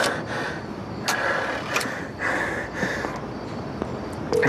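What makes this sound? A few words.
telephone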